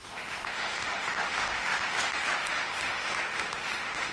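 Audience applauding, many hands clapping at once; it starts suddenly and begins to die away near the end.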